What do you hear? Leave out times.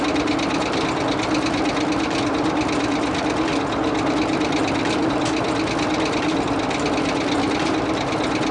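Steam-powered sawmill machinery running steadily with no load: the circular saw and its drive turning idle, with a steady hum and a fast, even knocking beat.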